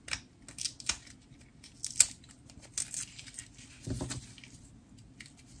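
Dry outer sheaths being peeled and torn off the root end of lemongrass stalks by hand: faint, irregular crisp crackles and tearing sounds, with a soft thump about four seconds in.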